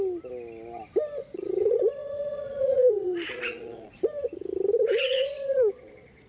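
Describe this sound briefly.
Young puter pelung, a domestic Barbary dove kept for its long coo, cooing loudly.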